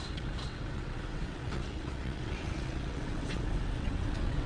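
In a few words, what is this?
traffic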